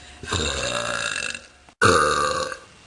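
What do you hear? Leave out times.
A young woman belching over and over.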